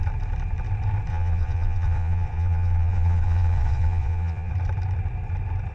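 Jet airliner cabin noise during the takeoff roll and lift-off: a loud, steady low rumble from the engines at takeoff thrust, with a steady whine above it, heard from a window seat over the wing.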